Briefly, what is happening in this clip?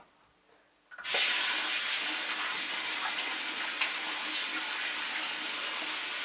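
Kitchen mixer tap running into a stainless steel sink of soaking fabric.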